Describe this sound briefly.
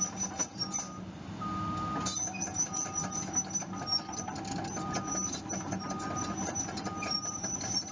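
2011 Komatsu PC200LC-8 excavator's 6.7 L six-cylinder turbo diesel running steadily.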